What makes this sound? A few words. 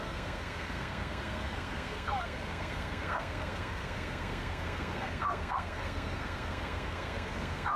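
dog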